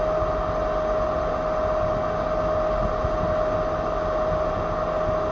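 Gas brazing torch burning steadily, an even hiss with a steady high whine, as it heats a copper refrigerant pipe joint.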